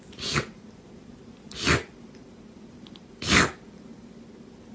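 A kitten sneezing three times, short sharp sneezes roughly a second and a half apart.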